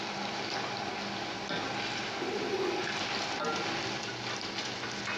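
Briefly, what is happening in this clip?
Battered banana fritters frying in hot vegetable oil in a stainless steel saucepan: a steady sizzle, with a few sharp clicks of the utensil against the pan as the fritters are turned.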